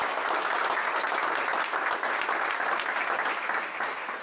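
A small group of people applauding, the clapping thinning out and fading near the end.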